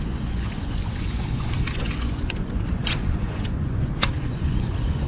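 Steady low rumble like wind on the microphone, with three or four brief sharp clicks or knocks in the middle, the last one the sharpest.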